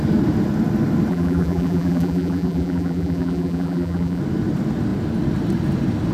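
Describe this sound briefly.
Jet airliner cabin noise as the plane rolls along the runway: a steady low rumble of engines and wheels.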